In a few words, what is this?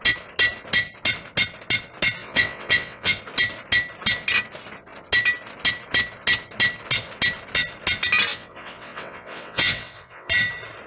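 hammer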